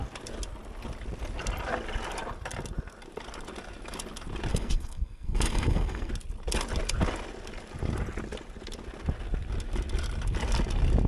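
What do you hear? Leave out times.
Mountain bike descending a dirt trail at speed: a continuous rush of noise with frequent knocks and rattles from the bike over rough ground.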